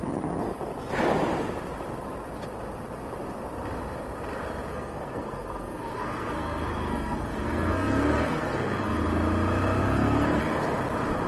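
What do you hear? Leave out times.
Honda CBF125 single-cylinder motorcycle engine ticking over at idle.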